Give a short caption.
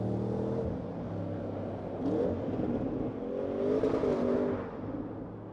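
Stock Audi RS7's twin-turbo V8 exhaust revving.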